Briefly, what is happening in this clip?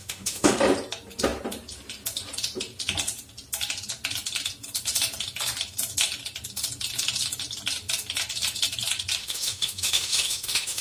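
Tempering in hot oil in a stainless steel pot: mustard seeds, cumin and chana dal crackling and sizzling, with scattered sharp clinks and scrapes of a steel slotted ladle against the pot.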